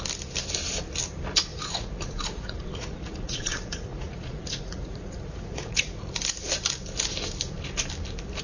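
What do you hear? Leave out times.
Biting and chewing spicy mantis shrimp, the shells crunching and cracking in irregular clusters of crisp clicks.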